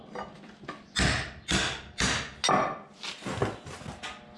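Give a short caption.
Hand hammer striking a 416-stainless-clad san mai blade blank laid on a wooden block: first a few lighter knocks.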